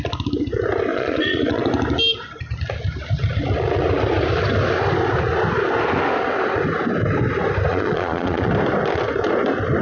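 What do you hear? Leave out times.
Wind buffeting the microphone while riding a moving scooter, a steady loud rush with the scooter's engine running underneath.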